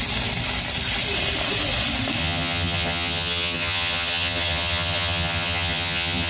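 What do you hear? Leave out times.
Nola fish shallow-frying in hot oil in an iron karai: a steady sizzle with a few slightly louder spells.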